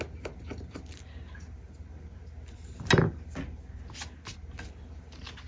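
Small scratches and taps of a pointed tool on a cardstock savings-challenge card, then the card and paper being handled, with one louder knock about three seconds in.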